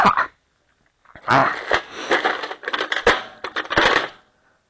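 Steel wrenches and sockets clanking and clinking together as a hand rummages through a metal toolbox, in a run of short, sharp rattles.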